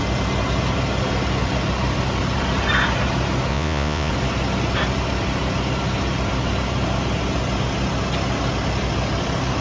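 Fire trucks' diesel engines running steadily, a loud, even low drone.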